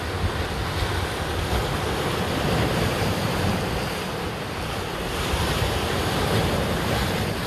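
Atlantic surf breaking and washing over a rocky shore, a steady rush that swells and eases with the waves, with wind buffeting the microphone underneath.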